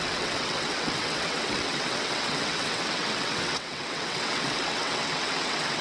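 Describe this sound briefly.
A steady, even rushing hiss throughout.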